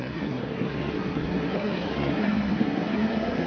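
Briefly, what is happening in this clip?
Four speedway quads racing round a dirt oval. Their engines run hard together, and the pitch wavers up and down throughout as the riders throttle through the bends and along the straights.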